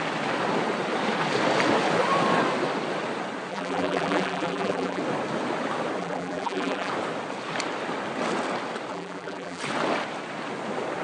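Small waves breaking and washing up on a sand-and-pebble beach, a faint surf wash that swells and ebbs every few seconds.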